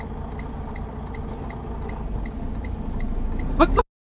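Inside a semi truck's cab: the engine idles with a low rumble under an even ticking of about two to three clicks a second, typical of a turn-signal flasher. Near the end there is a brief rising squeak, then the sound cuts off.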